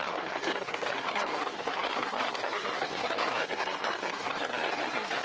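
Wind rushing over a microphone held out of a moving train's window, over the train's steady running noise on the rails. The level stays even throughout, with no horn or braking.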